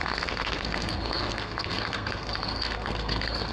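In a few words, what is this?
rain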